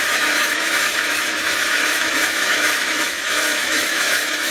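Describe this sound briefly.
Macc horizontal bandsaw running and cutting through square metal tube: the blade saws with a loud, steady cutting noise over the running machine.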